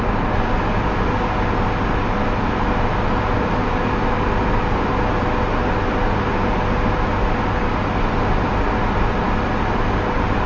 Favoriten, Wien, Austria - Campus 2
From 10 to 0
22 January 2017, ~11:00